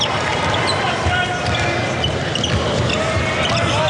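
Arena sound of live basketball play: a ball bouncing on the hardwood court, short high sneaker squeaks, and the crowd murmuring.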